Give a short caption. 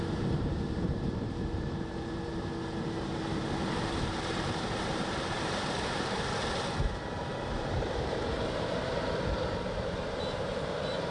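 Kubota DR6130 combine harvester running steadily, its diesel engine and harvesting machinery giving a continuous mechanical drone.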